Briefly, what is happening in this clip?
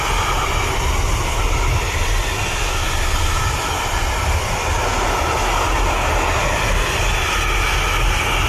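A container freight train hauled by an electric locomotive rolling past: a steady rumble and rolling noise of the wagons' wheels on the rails, with wavering ringing tones that rise and fall as the wagons go by.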